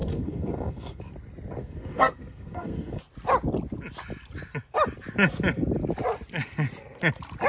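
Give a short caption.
A small dog giving a string of short, pitched yelps and whines as it goes after a hooked fish in shallow water.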